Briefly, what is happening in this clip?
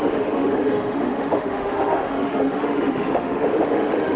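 Passenger train running along the track, its coach wheels clattering over the rail joints in a steady rumble.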